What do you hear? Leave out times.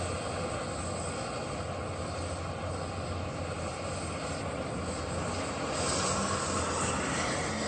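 Diesel engine and hydraulics of a Cat tracked carrier with a Southstar 605 processor head running steadily under load as it loads logs onto a log truck.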